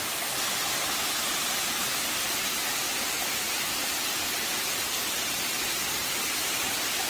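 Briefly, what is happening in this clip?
Mountain stream rushing over small rocky cascades.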